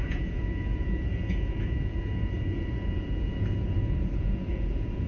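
Steady cabin noise of an Airbus A320neo with CFM LEAP engines: a low, even rumble of engines and airflow with thin, steady high whining tones. A steady tone cuts off just after the start.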